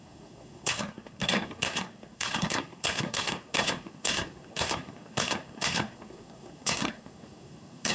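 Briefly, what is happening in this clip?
Old manual typewriter typing.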